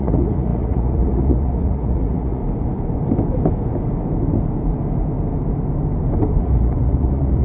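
Steady low rumble of a car driving on a snow-covered highway, engine and tyre noise heard from inside the cabin, with a few faint ticks scattered through it.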